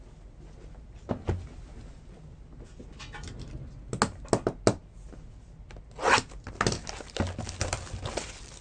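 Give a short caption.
Plastic shrink wrap being torn and crinkled off a trading-card box, with sharp clicks and taps as the box is handled.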